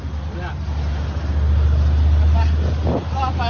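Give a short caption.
Low, steady rumble of car engines and traffic heard from inside a car cabin.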